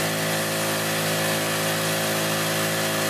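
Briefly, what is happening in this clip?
The motor and pump of a small test gold dredge running steadily, a loud, even machine hum holding the same several tones throughout.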